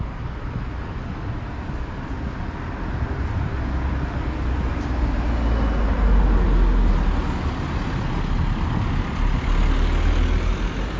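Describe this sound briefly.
Street traffic: a motor vehicle passes.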